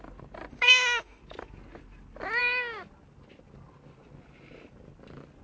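Snowshoe cat meowing twice: a short call about half a second in, then a longer call that rises and falls in pitch. She is demanding attention, in a voice her owner likens to a baby alligator's.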